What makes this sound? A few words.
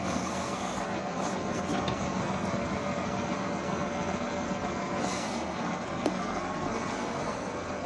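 wheel loader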